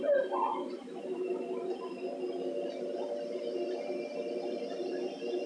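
A faint, steady machine hum, with one short gliding squeak-like call a little under half a second in.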